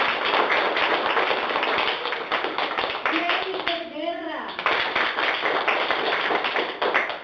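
Applause from a small group: dense, quick hand claps, with a short voice cutting in about halfway through. The clapping stops shortly before the end.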